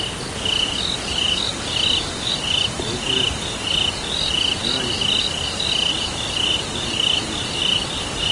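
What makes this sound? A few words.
cricket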